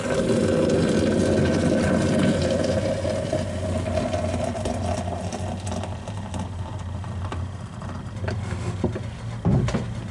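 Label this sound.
water pouring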